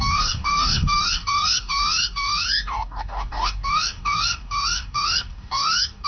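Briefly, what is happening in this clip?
Young butcherbird begging.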